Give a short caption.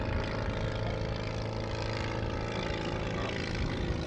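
Legal Eagle ultralight's half-VW engine and propeller running steadily as it flies overhead, with wind rumbling on the camera's built-in microphone.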